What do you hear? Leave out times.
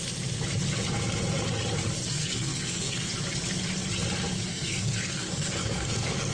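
Kitchen tap running into a stainless steel sink, water splashing over raw meat and fish pieces in a plastic tub as they are rinsed.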